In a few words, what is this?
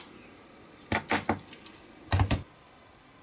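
drill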